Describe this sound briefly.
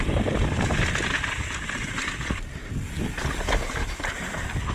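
Mountain bike riding fast down a rough dirt and rock trail: wind rushing over the microphone, with tyres rolling over dirt and rock and frequent knocks and rattles from the bike.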